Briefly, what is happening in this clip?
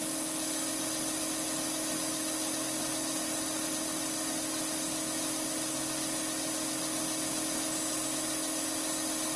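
Chinese mini lathe running steadily under cut as a solid carbide boring bar bores 316 stainless steel: a constant machine hum with a high whine over it.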